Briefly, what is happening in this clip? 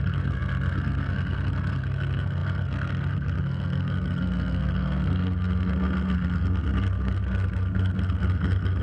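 Quadcopter drone's electric motors and propellers whining steadily, heard from the camera mounted on the drone.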